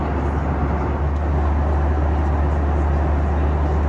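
Steady, loud low drone of a Boeing 737 cabin in cruise flight: engine and airflow noise heard from inside the cabin, with a deep hum underneath.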